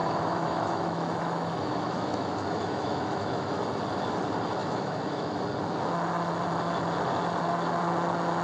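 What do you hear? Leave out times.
Steady wind, tyre and engine noise of a Dodge police patrol car driving flat out at about 115 to 122 mph, heard inside the cabin.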